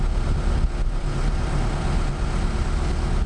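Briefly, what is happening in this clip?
Forklift engine running steadily, with a whine above it that changes pitch a few times as the raised mast and forks are worked hydraulically.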